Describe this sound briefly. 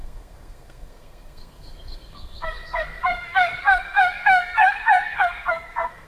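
Wild turkey calling.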